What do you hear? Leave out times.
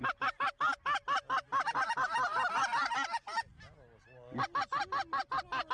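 Geese calling.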